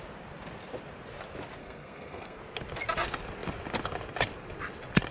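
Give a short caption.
Irregular knocks and clicks over a steady hiss.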